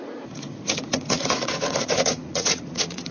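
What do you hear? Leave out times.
Clear plastic sheet crinkling and crackling as it is pulled off the wall.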